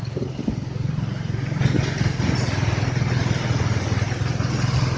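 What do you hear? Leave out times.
Motorcycle engine running as it rides through shallow floodwater, under a steady hiss of tyres and spray on the wet road.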